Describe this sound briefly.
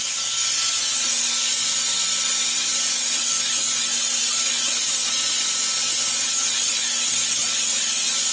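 Revlon One-Step Hair Dryer and Volumizer, a hot-air round brush, running on its heat drying setting while it is drawn through the hair: a steady rush of air with a thin, high, steady whine.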